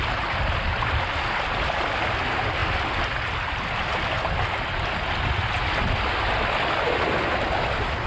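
Steady water swishing and lapping along the hulls of a Strike 20 trimaran under sail, with wind buffeting the microphone as a gusty low rumble.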